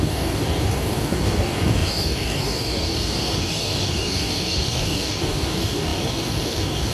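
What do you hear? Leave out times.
Forest waterfall: a steady, even rush of falling water.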